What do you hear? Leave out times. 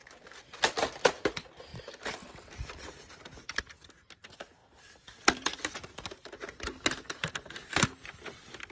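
Toys being handled close to the microphone: a plastic toy blaster and plush toys rustling and knocking together in irregular clicks and clatters, with a few louder knocks.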